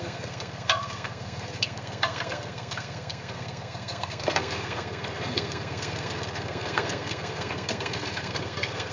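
Potato sorting machine running: a small engine drones steadily with a fast, even pulse, while potatoes and soil tumble through the wire drum and over the chain conveyor in irregular knocks and rattles.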